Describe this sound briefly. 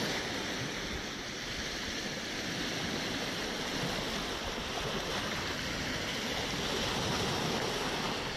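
Small sea waves breaking and washing over a pebble and rock beach.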